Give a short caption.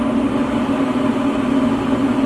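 A lampworking bench torch burning with a steady, unchanging rush of gas flame.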